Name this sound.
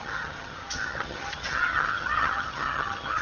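crow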